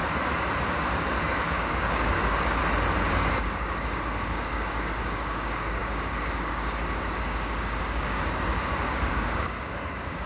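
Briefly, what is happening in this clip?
A JNR Class DD51 twin-engine diesel-hydraulic locomotive runs past at low speed, its engines making a steady deep drone that grows louder as it comes near, hauling a rake of empty rail-carrying flat wagons.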